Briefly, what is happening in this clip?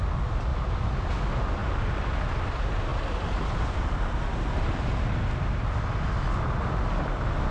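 A car being driven: steady engine and road rumble with wind noise, unbroken throughout.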